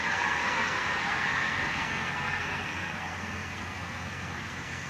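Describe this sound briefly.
Car engine idling and creeping forward in slow traffic, heard from inside the cabin.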